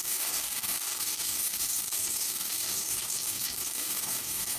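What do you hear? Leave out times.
Beef chapli kebabs sizzling in shallow oil in a frying pan.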